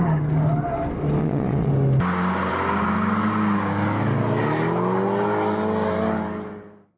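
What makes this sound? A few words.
car engine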